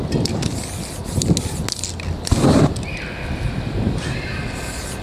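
Spray painting by hand: clicks and knocks of aerosol cans and tools on the canvas, with short hisses of spray. There is one louder burst of noise about two and a half seconds in.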